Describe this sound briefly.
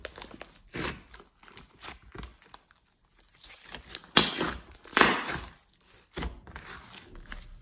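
Thick slime with clay mixed in being stretched, kneaded and pressed by hand, crackling and popping in irregular bursts with a few short pauses.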